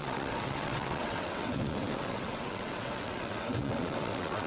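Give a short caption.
Wire mesh welding machinery running in a factory.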